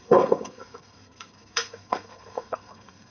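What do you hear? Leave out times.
Cordless drill-driver running in short bursts while tightening fasteners on a scooter engine.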